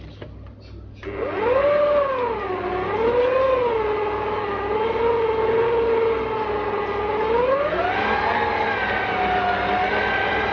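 Electric stand mixer switched on about a second in, its motor whining as the beater churns stiff cookie dough. The whine wavers up and down in pitch as the load changes, then rises and holds higher about seven seconds in.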